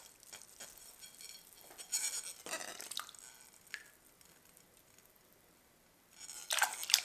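Sugar poured from a ceramic bowl into a pot of hot tea: soft trickling and pattering with light clicks and scrapes of the bowl, in two short spells with a quiet pause between them.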